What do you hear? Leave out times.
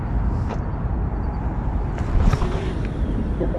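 A catfish rod being cast out with a three-way rig.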